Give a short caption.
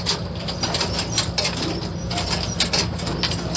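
Tractor-drawn vegetable transplanter planting cabbage seedlings: a steady engine hum under a dense, continuous clatter and clicking from the planter's moving parts.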